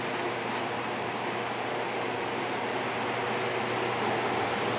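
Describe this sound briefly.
Steady hum and rush of air from a running atmospheric gas furnace and its blower fan.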